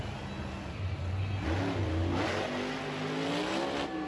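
Monster truck's supercharged V8 engine revving hard, its pitch climbing over about two seconds as the truck accelerates toward a jump and launches, then easing off near the end.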